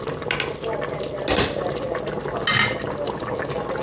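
Metal tongs clinking against the metal inner pot of a multicooker while turning beef short ribs in the hot red wine braising liquid: a couple of light clicks, a sharp clank about one and a half seconds in, and another clatter a little over a second later.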